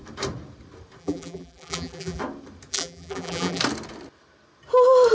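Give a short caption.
Manual staple gun firing staples through wire hardware cloth into wooden framing: several sharp clacks at irregular intervals, with the mesh scraping and rattling between shots.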